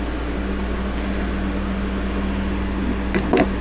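A steady background hum throughout, with a couple of short knocks about three and a half seconds in as a glass coffee jar is set down on a table.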